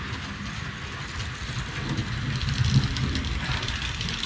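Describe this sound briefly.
Model trains running on a large layout.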